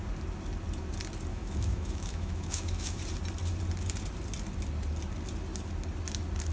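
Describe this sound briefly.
Budgie chewing and shredding a bundle of dry straw with its beak: faint, irregular crackly snips and clicks.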